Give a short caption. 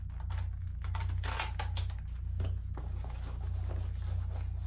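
Handling clicks, rattles and clacks from a Howa Type 89 replica rifle and its magazine during a reload drill.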